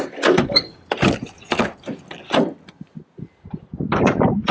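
Jeep Wrangler TJ hood being lowered and shut, with a series of sharp knocks and clacks as it is closed and the rubber hood latches are hooked down, a quick cluster of them near the end.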